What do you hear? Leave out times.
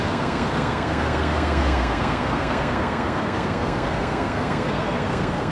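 Busy city street traffic noise: a steady wash of passing cars.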